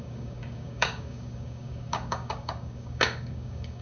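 Small clicks and ticks of a powder compact being handled and its lid opened, with a makeup brush worked against it. Two sharper clicks come about two seconds apart, with a few lighter ticks between, over a steady low hum.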